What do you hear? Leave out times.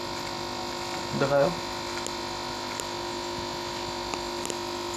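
Aquarium pump running with a steady electric hum, with a few faint clicks.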